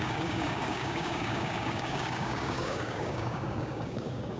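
A motor running steadily under a rushing noise, the hiss thinning out about three seconds in.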